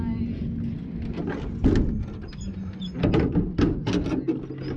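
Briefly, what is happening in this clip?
Enclosed trailer's rear ramp door being pulled shut and latched.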